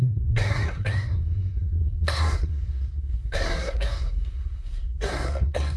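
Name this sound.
cough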